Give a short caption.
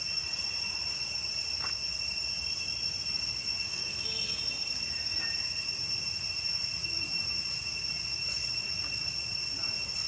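A steady, shrill insect chorus drones without a break as one even high whine, over a low rumble.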